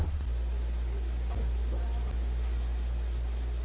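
A steady low hum with no speech over it, and a short burst of noise right at the start.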